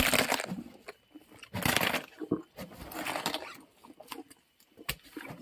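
A hippo eating, crunching and chewing pumpkin and vegetables: three loud, noisy crunching bursts in the first few seconds, then fainter scattered clicks.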